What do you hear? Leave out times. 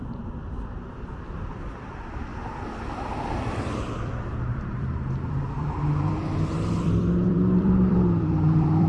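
Road traffic passing on a multi-lane city street.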